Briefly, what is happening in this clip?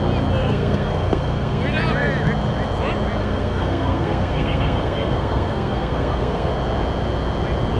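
Players' distant shouts and chatter on a cricket field over a steady background hiss and a constant high tone.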